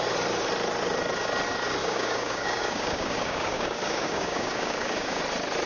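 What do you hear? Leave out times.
Ambulance helicopter running on the ground, its engine and rotor making a steady loud noise.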